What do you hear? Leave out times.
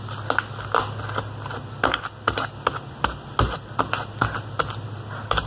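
Heavy slime being squeezed, stretched and folded by hand, giving irregular sticky clicks and pops.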